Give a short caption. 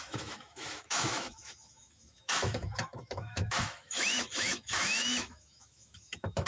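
Cordless drill/driver driving screws: a string of short bursts.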